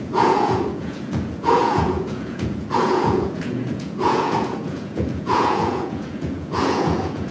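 A man breathing hard while shadowboxing, with a sharp, forceful exhale about every second and a quarter, seven in all.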